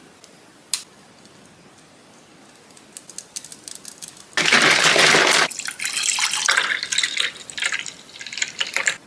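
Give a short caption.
Kitchen sounds of making a matcha latte.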